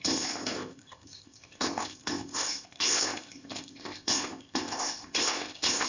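Metal ladle scraping and stirring around a metal kadai through thick pumpkin halwa, in repeated short strokes about two a second.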